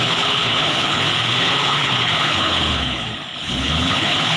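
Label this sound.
car engine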